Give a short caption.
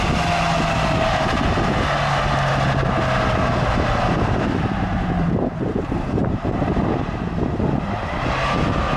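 UAZ 4x4 engine revving under heavy load, its pitch rising and falling, as the vehicle forces its way through dense dry reeds, with the reed stalks crackling and brushing against the body.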